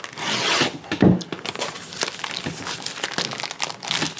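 Plastic shrink wrap on a trading-card box being slit and torn open, crinkling, with one sharp, louder crackle about a second in and smaller crackles after it.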